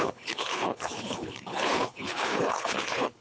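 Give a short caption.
Close-up biting and chewing of cold boiled cornstarch chunks: an irregular run of short, dense crunches.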